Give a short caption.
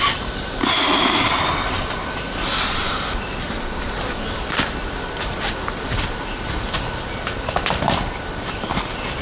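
Steady high-pitched drone of forest insects, with scattered rustles and sharp clicks from someone moving over dry leaf litter.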